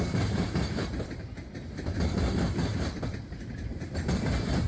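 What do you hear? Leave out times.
Freight train cars rolling past, mostly tank cars, their steel wheels clicking over the rail joints.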